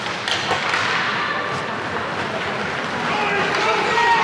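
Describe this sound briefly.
Ice hockey play: skates scraping the ice, and sticks and puck clacking, with repeated sharp knocks and thuds scattered throughout. Spectators' voices talk and call out over it.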